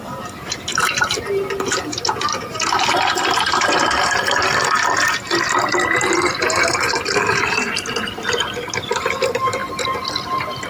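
Water poured from a metal mug into a small plastic bottle, splashing and trickling, with a tone rising in pitch as the bottle fills. Water spurting from holes in the bottle drips and spatters onto a steel plate.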